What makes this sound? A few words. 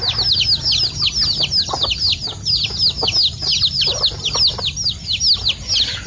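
chicken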